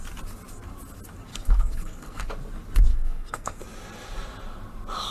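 Scattered computer keyboard keystrokes and mouse clicks, with a dull knock about two and a half seconds in that is the loudest sound.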